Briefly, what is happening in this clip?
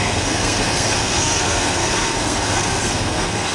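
Norfolk Southern manifest freight train rolling past as it slows to a stop, its brake shoes squealing in thin steady tones over the steady rumble of the cars on the rails.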